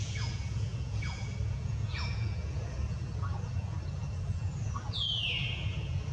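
Kitten mewing: several short, high calls falling in pitch, the loudest about five seconds in, over a steady low hum.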